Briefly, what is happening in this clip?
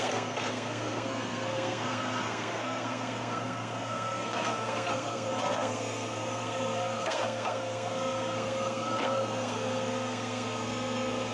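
Heavy diesel machinery running steadily while a Hitachi hydraulic excavator loads earth into dump trucks, with a constant engine hum.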